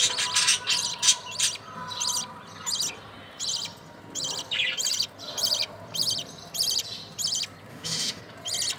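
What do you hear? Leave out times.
Budgerigars chirping around a nest of newly hatched chicks: a fast, steady run of short high chirps.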